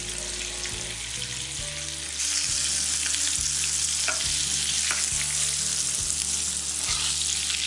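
Masala-coated chicken pieces frying in oil in a pan: a steady sizzle that gets louder about two and a half seconds in as the pieces are moved. A slotted spoon clicks against the pan a few times.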